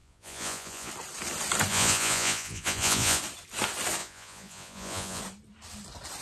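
Plastic shopping bag rustling and crinkling as it is handled, with a short break near the end.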